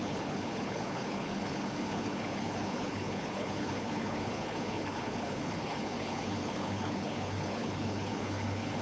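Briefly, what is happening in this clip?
BHEL steam turbine-generator set running: a loud, steady deep hum under an even rushing machine noise.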